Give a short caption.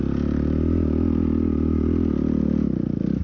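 Motorcycle engine running loud and close throughout.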